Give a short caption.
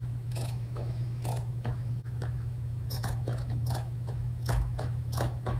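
Pinking shears snipping through cotton drop-cloth fabric.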